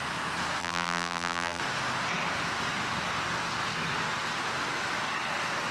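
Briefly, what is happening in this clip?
Steady outdoor ambience: an even rushing hiss with no distinct events.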